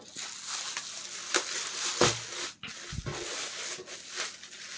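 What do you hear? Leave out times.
Thin plastic packaging rustling and crinkling as it is handled.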